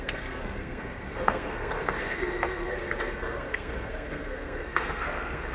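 Ice rink hum with a series of sharp clacks of hockey sticks and pucks on ice and goalie pads, the loudest about a second in and again near the end.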